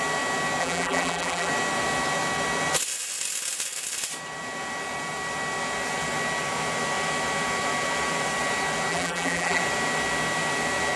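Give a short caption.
A steady whirring of a motor-driven fan or blower with a constant high whine.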